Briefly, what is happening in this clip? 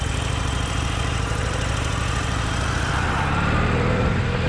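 Harley-Davidson Forty-Eight's V-twin engine running as the motorcycle is ridden, heard from the rider's seat.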